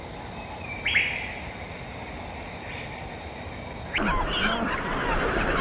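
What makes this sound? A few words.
kittiwake colony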